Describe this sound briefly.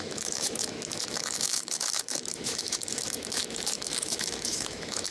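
Thin clear plastic wrapping crinkling and crackling as a trading card is worked out of it by hand.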